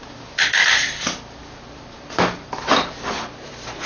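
Handling sounds of a smartphone and a small screwdriver on a table: a short rustle about half a second in, then a few sharp light clicks and taps as they are put down and picked up.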